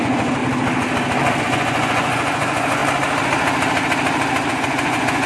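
The diesel engine of a one-bag concrete mixer running steadily with a fast, even beat.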